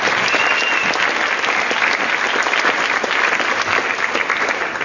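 Audience applauding, a dense run of many hands clapping that eases off near the end.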